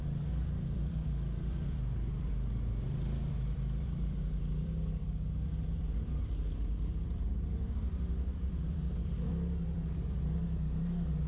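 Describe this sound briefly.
Side-by-side UTV engine running steadily at about 4,000 rpm, heard from inside the open cab as the machine drives slowly along a rough dirt trail.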